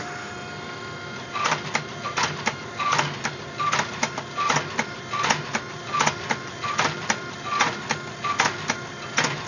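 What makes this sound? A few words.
hammer on steel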